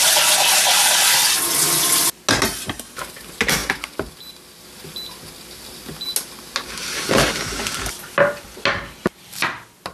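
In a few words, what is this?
knife chopping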